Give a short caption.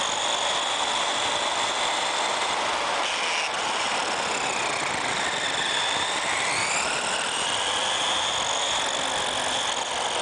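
Vintage Marui Samurai electric RC car's motor and gears whining at speed over the rush of its tyres on asphalt, heard close from a camera mounted on the car.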